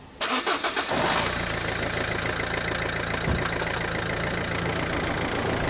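Renault Clio's dCi diesel engine being started: the starter cranks briefly, about half a second in, and the engine catches within a second and settles into a steady idle. A single low thump comes about three and a half seconds in.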